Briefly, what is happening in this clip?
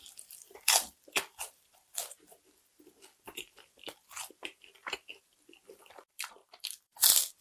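Bites and chewing of yugwa, a crisp Korean puffed-rice snack.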